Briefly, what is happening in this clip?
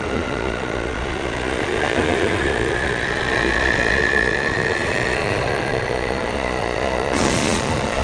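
JR Kyushu 811 series electric multiple unit pulling away from a station: an electric whine rises in pitch as it accelerates.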